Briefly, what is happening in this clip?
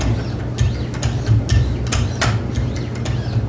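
Wicked Edge guided knife sharpener worked by hand, 3-micron diamond lapping films on plastic holders stroked along a steel blade.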